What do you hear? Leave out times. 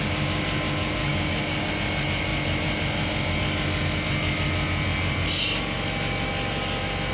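A steady mechanical hum, like a room fan or air-conditioning unit.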